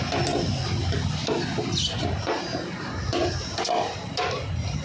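Plastic RO water purifier cabinet being handled and turned over: a series of light knocks and taps, the loudest about three and a half seconds in.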